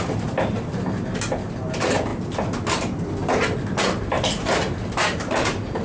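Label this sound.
windmill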